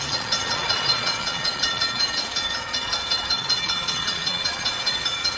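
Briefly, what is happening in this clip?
Diesel locomotive pushing a snowplow through snow on the track: a low engine rumble and a continuous rush of snow, with a steady high-pitched ringing tone over it.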